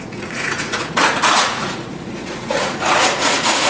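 Box of Press'n Seal plastic wrap being handled, the cardboard box and plastic sheet rustling in three bursts; the loudest is about one and a half seconds in and another runs near the end.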